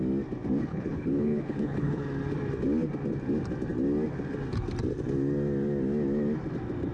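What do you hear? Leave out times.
2018 KTM 250 XC-W TPI two-stroke dirt-bike engine under way on a trail, its pitch rising and falling over and over as the throttle is opened and closed.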